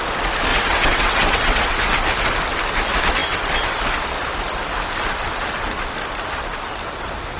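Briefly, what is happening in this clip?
Steady rushing outdoor background noise picked up by a nest-camera microphone.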